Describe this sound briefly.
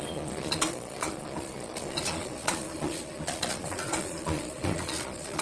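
Semi-automatic cone ice cream crimping machine running: a steady motor hum with frequent, irregular metallic clicks and knocks from the rotary table and crimping head.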